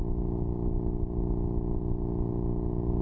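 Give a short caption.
BMW R nineT Pure's 1170 cc boxer twin running steadily at highway cruising speed through a Competition Werkes slip-on exhaust with a 1.5-inch dB killer fitted.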